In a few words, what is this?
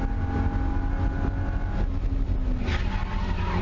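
race car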